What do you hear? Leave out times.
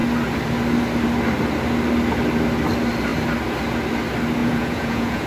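Steady background machine hum and hiss.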